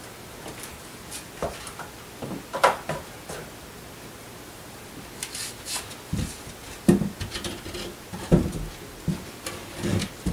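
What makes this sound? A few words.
attic hatch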